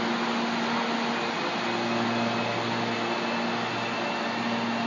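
CPTM Series 8500 electric multiple-unit train pulling out of the platform: a steady electric hum of its motors and equipment with several held tones, and a thin higher whine that comes in about one and a half seconds in.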